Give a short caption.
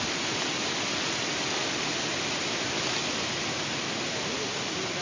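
Steady, even outdoor hiss with no clear pitch, holding level throughout.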